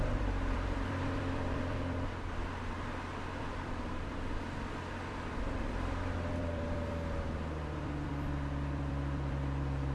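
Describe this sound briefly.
Toyota 86's flat-four engine running under changing revs while driving.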